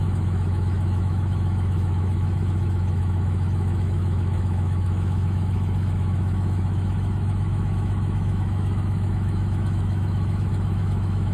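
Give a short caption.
Zlin 142C's Walter M337 inverted six-cylinder engine and propeller running steadily at taxi power, heard from inside the cockpit with a constant deep hum.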